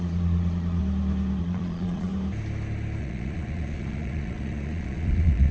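Car engine running with a steady low hum. The hum changes abruptly to a slightly different pitch a little under two and a half seconds in, and a louder low rumble comes in near the end.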